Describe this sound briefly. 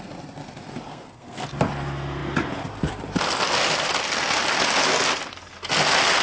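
A parcel being torn open and its packaging crinkled and rustled.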